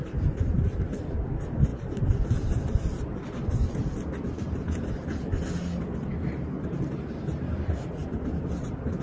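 A necktie's fabric rustling and rubbing as hands pull and slide it through a Windsor knot, in irregular scratchy brushes.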